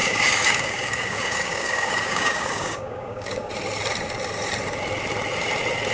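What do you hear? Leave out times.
A hand-held turning tool cutting into a spinning wooden form on a wood lathe: a steady scraping, rasping cut with a whistling tone that dips in pitch in places. The cut breaks off briefly several times.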